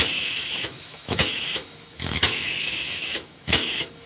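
Rotary telephone dial turned and allowed to run back four times, each return a quick run of clicks. The third run is the longest.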